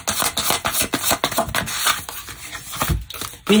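A deck of tarot cards shuffled by hand: a quick, even run of card slaps, about six or seven a second, that stops about two seconds in.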